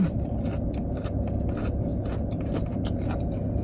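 A person chewing fried chicken gizzards close to the microphone: small irregular crunches and mouth clicks over a steady low hum. A short falling hum of the voice comes right at the start.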